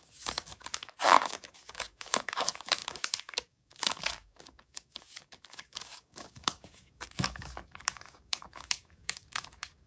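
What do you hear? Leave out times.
Thin clear plastic sleeve crinkling and rustling in irregular bursts as a cardboard-backed packet is handled and slid into it, with short tearing-like peels of tape.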